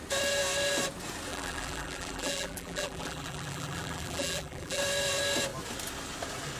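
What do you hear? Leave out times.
Canon iR5000 photocopier's automatic document feeder running as it pulls sheets through.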